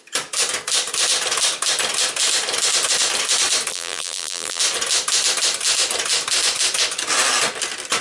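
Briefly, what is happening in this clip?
Smith-Corona Galaxie Deluxe manual portable typewriter being typed on fast: a dense, rapid run of typebar clacks with a few short pauses.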